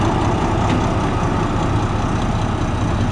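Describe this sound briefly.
SNCF BB 69400 diesel locomotive engine running as the train moves slowly along the track, getting louder as the locomotive comes close.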